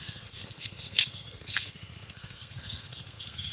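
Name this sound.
cow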